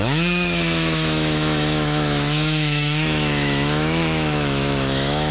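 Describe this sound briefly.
A chainsaw cutting wood in three stretches, its engine pitch wavering up and down as it works through the cut, over a continuous machine drone.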